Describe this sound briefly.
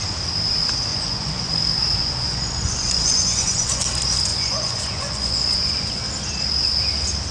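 Insects chirring in a steady high drone.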